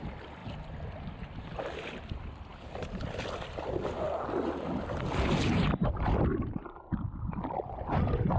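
Wind on the microphone over shallow water, then a loud burst of splashing and scuffling as a wading person trips on rocks and falls into the shallows, followed by more uneven splashing as he struggles in the water.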